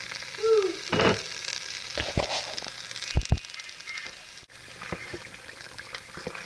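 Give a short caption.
Barbecue sauce sizzling and bubbling around pork ribs in a slow cooker's crock, a steady hiss. It is broken by a few sharp knocks.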